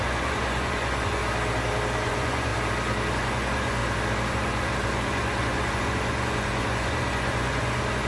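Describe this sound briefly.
Side-loader container truck's diesel engine running steadily while its hydraulic crane arms lower a shipping container onto the trailer.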